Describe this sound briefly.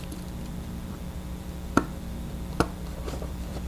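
Small screwdriver turning a tiny screw into a plastic servo arm, fastening the arm onto the servo: a few sharp clicks and light scraping over a steady low hum.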